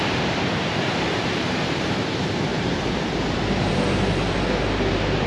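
Ocean surf washing against the shore, a steady loud rush of breaking waves.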